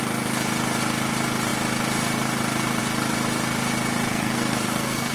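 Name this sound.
lawn tractor engine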